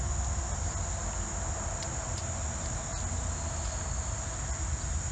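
Steady high-pitched drone of insects in the summer woods, over a low, steady rumble of traffic on the four-lane highway overhead.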